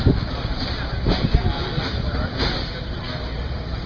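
Indistinct voices over a steady low rumble of background noise.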